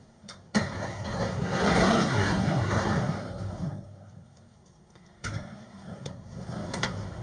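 A skillet set down on a wire oven rack with a sharp clank and slid in with a scraping sound for about three seconds, then a metal loaf pan set on the rack with a few more clinks.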